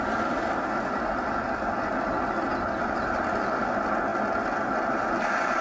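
Brass camp stove burning under a pot with a steady rushing roar. It swells louder near the end and then cuts off abruptly.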